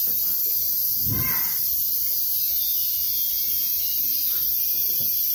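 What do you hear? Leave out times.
Insects singing in summer vegetation.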